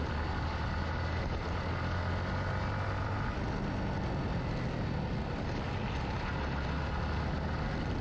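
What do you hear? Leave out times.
Yamaha MT-15's single-cylinder engine through its stock exhaust, running under way.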